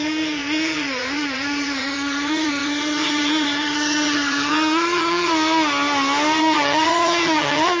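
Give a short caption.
Modified 1500cc-class garden tractor engine at full throttle through a straight exhaust stack, pulling a weight-transfer sled. The engine holds high revs under load with a slightly wavering pitch.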